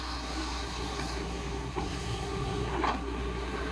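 Heavy excavator diesel engine running steadily, with two brief knocks about two and three seconds in.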